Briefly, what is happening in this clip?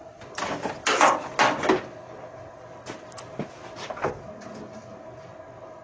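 A run of metal and plastic clicks, knocks and scrapes as a car's bonnet release cable is unhooked from its latch and the front-end panel is handled.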